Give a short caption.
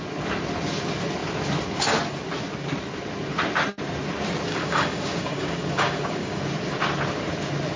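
Indesit IDC8T3 condenser tumble dryer running mid-cycle: a steady low hum from the turning drum, with irregular short knocks and clicks as the load tumbles.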